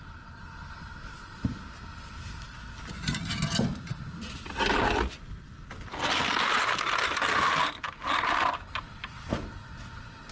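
A flat metal spatula scraping on a saj iron griddle, with baked flatbread rustling as it is lifted and handled. This comes in several short bursts, the longest about six to seven and a half seconds in, with a couple of sharp knocks between them.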